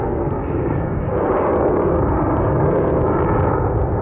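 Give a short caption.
Single-engine jet noise from an F-35A Lightning II's Pratt & Whitney F135 afterburning turbofan as the fighter flies past overhead. The noise sweeps and phases as the jet moves.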